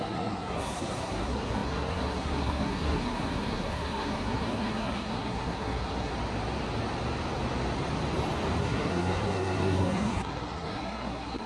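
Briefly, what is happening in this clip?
City buses running and pulling past, a steady engine rumble with traffic noise.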